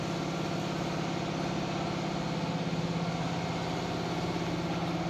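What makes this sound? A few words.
CNC lathe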